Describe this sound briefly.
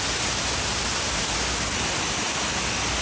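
Steady rush of flowing stream water, an even unbroken noise.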